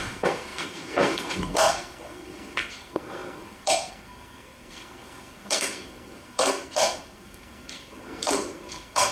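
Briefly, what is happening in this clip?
About a dozen short, sharp clicks and knocks at irregular intervals, with quiet room tone between them.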